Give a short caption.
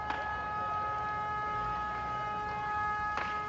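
A vehicle horn blaring in one steady, unbroken tone.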